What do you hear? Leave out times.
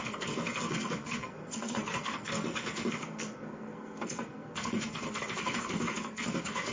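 Fast, continuous typing on a mechanical computer keyboard, dense key clicks broken by a few brief pauses.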